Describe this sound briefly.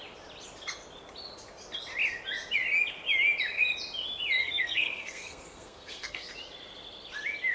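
Several songbirds singing and chirping in bursts of quick high twittering phrases, with short pauses between, over a faint steady hiss.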